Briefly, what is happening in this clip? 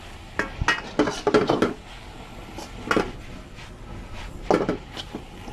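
Noodles and cabbage stir-frying in a wok: a steady sizzle under repeated scrapes and clinks of a metal spoon against the wok as the food is tossed.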